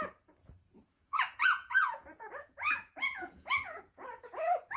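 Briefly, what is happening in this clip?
Two-week-old flat-coated retriever puppies squeaking and whining, many short high calls overlapping.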